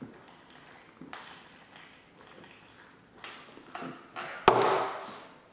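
Beer being chugged from aluminium Budweiser cans: quiet gulping, then a can set down hard on a wooden table about four and a half seconds in, followed by a loud gasping breath out. A second can hits the table near the end, followed by another loud breath.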